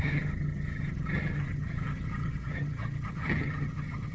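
Hero XPulse 200 4V's single-cylinder engine pulling away over loose sand and gravel, its pulsing note growing steadily fainter as the bike moves off.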